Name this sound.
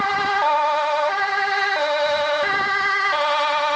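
siren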